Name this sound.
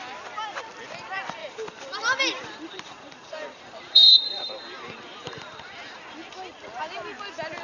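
whistle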